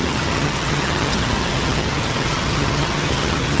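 Steady rushing roar of Dunhinda Falls, an even wash of falling-water noise with no break. A voice cuts in at the very end.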